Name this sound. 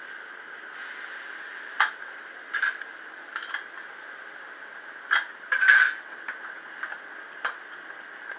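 pressure cooker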